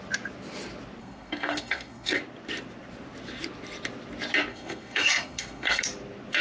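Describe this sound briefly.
Piston ring end being filed on a hand-crank ring filer: a few light metal clicks.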